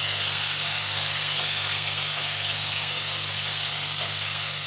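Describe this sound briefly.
Chicken back pieces frying in hot oil in a pan on a gas stove, sizzling steadily and swelling louder several times, over a steady low hum.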